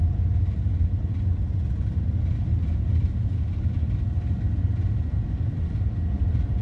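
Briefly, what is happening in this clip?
Steady low cabin rumble of a Boeing 787-9 taxiing, with a faint steady whine running through it.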